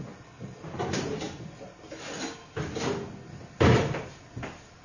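Kitchen handling noises: several light knocks and rustles, with one sharp knock, the loudest, about four seconds in.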